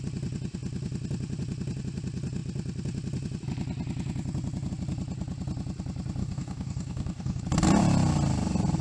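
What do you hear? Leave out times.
Honda VTZ250's 250 cc V-twin engine idling steadily.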